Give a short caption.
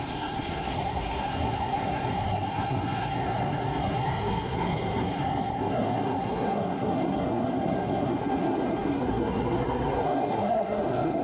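Keikyu New 1000 series electric train pulling out and accelerating.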